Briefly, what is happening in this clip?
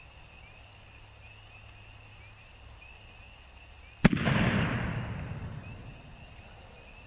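Nine-shot 500-gram fireworks repeater cake firing 3-inch shells.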